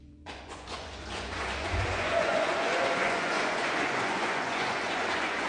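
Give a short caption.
A live band's last low note dying away.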